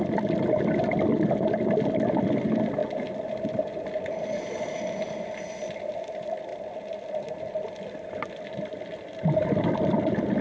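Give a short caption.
Scuba diver breathing underwater through a regulator.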